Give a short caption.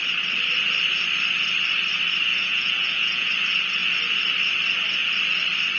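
Dense chorus of night-calling insects, a steady shrill trilling with a finer pulsing buzz above it, unbroken throughout.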